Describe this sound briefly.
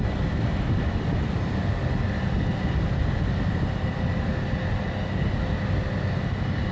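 Small cargo ship's engine running as it moves slowly under way: a steady low rumble with a thin, steady whine above it.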